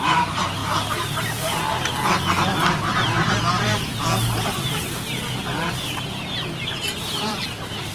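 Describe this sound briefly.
Poultry calling.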